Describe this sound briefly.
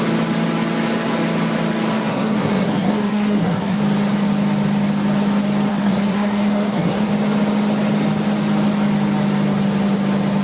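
Airboat engine and propeller running at a steady drone.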